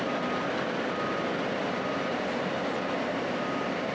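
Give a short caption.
Steady noise of construction-site machinery.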